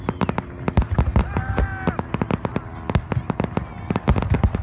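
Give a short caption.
Aerial fireworks display.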